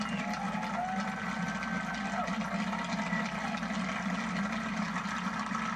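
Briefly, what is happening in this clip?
Audience applause with a few faint calls from the crowd, played through a television's speaker and picked up by a phone in the room.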